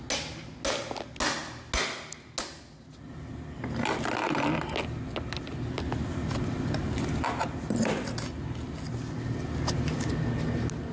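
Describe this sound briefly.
Hammer blows driving a chisel against a metal door threshold to cut and pry it loose, in sharp separate strikes that come in quick runs, with a couple of longer metal scrapes in between.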